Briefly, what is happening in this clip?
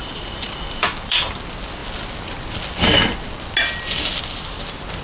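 Metal kitchenware clattering.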